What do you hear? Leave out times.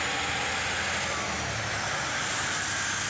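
Heavy truck engine running steadily, a rumble with a hiss over it, its low pitch shifting a little.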